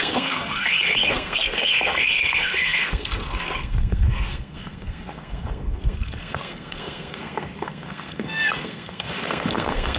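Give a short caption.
Spinning reel (Shimano Nasci 4000) cranked in short spurts while a hooked schoolie striped bass is played in, its gear whine wavering up and down with each turn of the handle, with a few sharp clicks and knocks between spurts.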